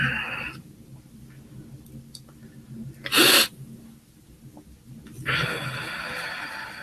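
A person's breathing close to a microphone: one short, sharp breath out about three and a half seconds in, with fainter breath hiss near the end.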